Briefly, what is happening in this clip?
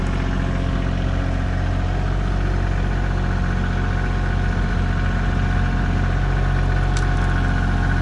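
Kioti CK2610 compact tractor's diesel engine running steadily at working revs.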